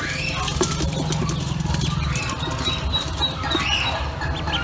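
A bowlful of ducklings peeping here and there while they peck at grain in a metal bowl, their bills and feet making small taps and scrapes on the metal; one sharp tap stands out about half a second in. A low steady hum sits underneath.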